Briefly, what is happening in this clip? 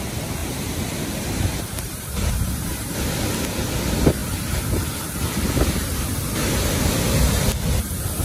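A steady rushing noise with a heavy low rumble, changing abruptly a few times where short clips are joined.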